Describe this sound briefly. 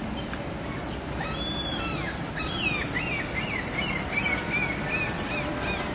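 Birds calling.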